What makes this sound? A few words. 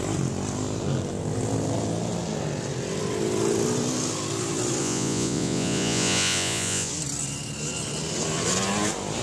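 dirt bike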